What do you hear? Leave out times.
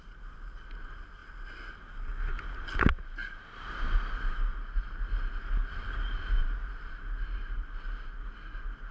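Wind rush and the scrape of edges sliding over packed snow, picked up by a GoPro HERO3 in its housing during a downhill run.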